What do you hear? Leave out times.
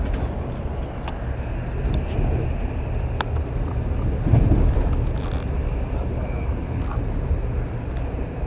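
Steady running rumble of a moving road vehicle heard from inside the cabin.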